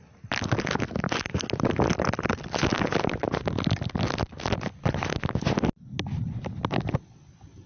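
Loud crackling rustle of handling noise on the phone camera's microphone, full of sharp clicks. It stops abruptly about five and a half seconds in, and a shorter, duller burst follows.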